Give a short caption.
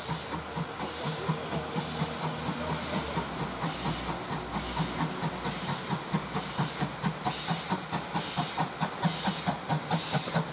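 Steam tank locomotive No. 813 pulling away with a train of coaches, its exhaust beating regularly with hissing steam.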